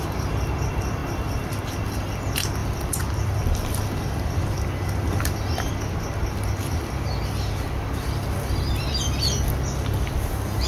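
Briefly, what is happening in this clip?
Crickets chirping in an even pulsing rhythm over a low steady rumble, with a few sharp clicks and, later, short high twittering calls.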